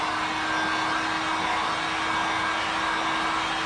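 Handheld electric hot-air heater running steadily, a constant rush of blown air over a steady hum, force-drying fresh touch-up paint.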